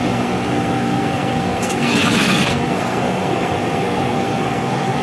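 Industrial sewing machine making a short run of stitching, under a second long, about two seconds in, over a steady hum.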